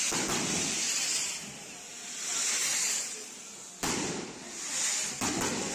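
Fireworks from a torito pinto going off: several sharp firecracker bangs, two in quick succession near the end, over a hissing, fizzing spray that swells and fades between them.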